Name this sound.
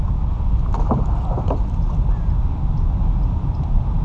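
fish splash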